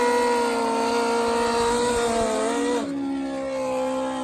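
Nitrous drag-racing sport-bike engine held at high, steady revs during a burnout, spinning the radial street tire. The engine note shifts and dips about three seconds in, then settles again.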